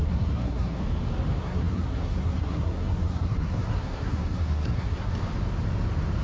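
Steady low outdoor rumble with no distinct event, the kind of noise that wind on the microphone and nearby street traffic make.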